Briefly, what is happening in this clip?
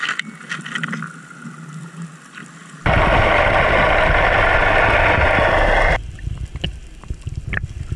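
Underwater sound picked up through a diving camera's housing.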